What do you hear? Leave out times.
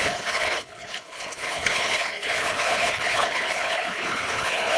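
Hand-cranked ice auger boring through ice, its blades scraping and rasping steadily as they cut.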